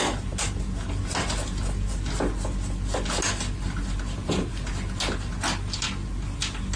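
Irregular sharp clicks and light taps, about two a second, from handling the plastic front cover and screws of a split-type air conditioner's indoor unit while it is taken apart.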